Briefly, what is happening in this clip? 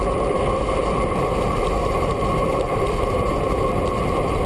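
Steady, loud rushing of wind on a bicycle's handlebar-mounted action camera as the road bike rolls along at speed, with a constant drone underneath.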